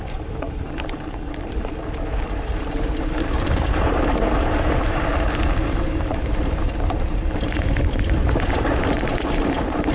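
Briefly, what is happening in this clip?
Electric BMX bike ridden fast over a dirt and gravel trail: a steady electric motor hum under tyre noise, with the bike rattling and clicking over bumps and stones.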